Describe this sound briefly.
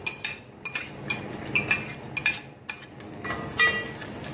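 Sliced onions sizzling in hot oil in a metal pot, while a steel ladle stirs them and clinks against the pot's sides again and again, some strikes ringing briefly.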